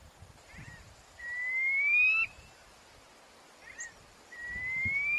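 Brown quail calling twice, about three seconds apart: each call is a short soft note followed by a drawn-out whistle rising in pitch for about a second and cut off sharply.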